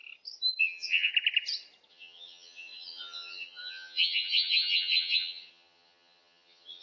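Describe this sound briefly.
Birds singing: short phrases of chirps and trills, repeated with brief pauses between them, over a faint steady hiss.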